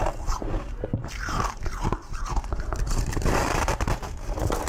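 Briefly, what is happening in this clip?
Biting off and chewing mouthfuls of frost-covered block ice, sharp crisp crunches and crackles over and over.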